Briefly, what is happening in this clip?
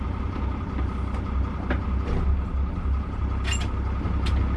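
A boat's inboard diesel engine running steadily, a low hum heard inside the wheelhouse, with occasional short knocks and clicks.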